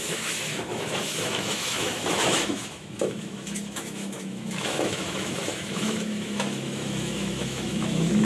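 A large woven plastic rice sack being handled and shifted over a tiled floor, with rustling and a few knocks, the loudest about two and a half seconds in.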